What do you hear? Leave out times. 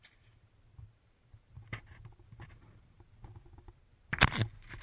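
Metal clatter of an aluminium foil pie pan being set on an oven's wire rack: a few light clicks.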